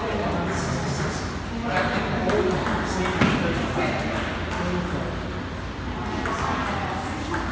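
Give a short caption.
Table tennis ball clicking off bats and the table during rallies, in spells with pauses between points, over background voices talking.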